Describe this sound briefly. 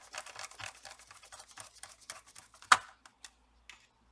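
Gloved hands handling a laptop's metal keyboard tray and parts.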